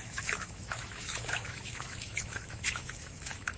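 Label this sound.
footsteps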